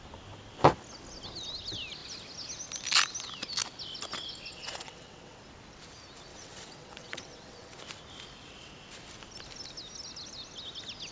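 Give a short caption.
Songbirds singing, with repeated rapid trills, chirps and quick falling whistles throughout. A few sharp clicks and knocks from handling the folding solar panel and its cable.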